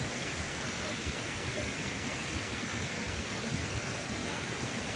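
Steady rushing of a river's rapids and waterfall, an even roar of white water with no breaks.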